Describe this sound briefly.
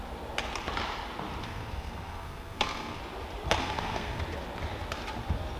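Badminton rally.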